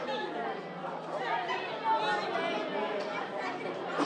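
A gathering of people chattering, with many voices talking over one another.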